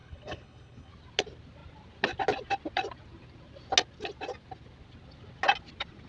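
Light clicks and taps of a serving spoon against a ceramic plate as aloo palak is spooned onto it, coming irregularly in small clusters with short quiet gaps between them.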